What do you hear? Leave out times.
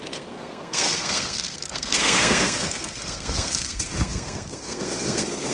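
Sea washing up and back over a shingle beach.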